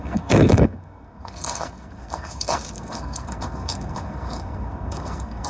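Handling noise from a phone being moved about: a loud rubbing scrape on the microphone a little under half a second in, then quieter scattered rustles and clicks.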